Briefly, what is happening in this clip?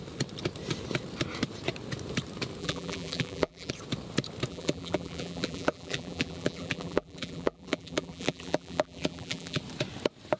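Open wood fire crackling under a wok.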